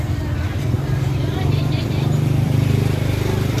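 A motorbike engine running close by, a steady low hum that grows stronger about a second in.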